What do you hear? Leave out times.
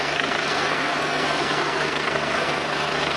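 Rescue helicopter flying low, its rotor and engine making a steady, loud drone with a constant low hum.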